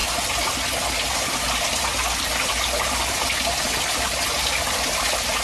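Small waterfall trickling down a mossy rock face into a shallow pool: steady splashing of falling water.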